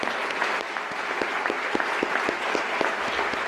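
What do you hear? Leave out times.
An audience applauding in a hall, with single sharp claps standing out above the steady clatter.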